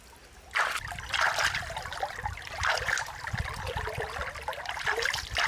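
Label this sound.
water splashing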